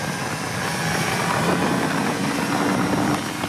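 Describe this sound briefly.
Honda Pioneer UTV engine running under way with road and wind noise, a steady low drone whose loudness eases off a little a few times.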